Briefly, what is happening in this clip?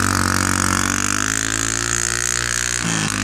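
Three-wheeler ATV engine revving up and down as it rides through deep snow.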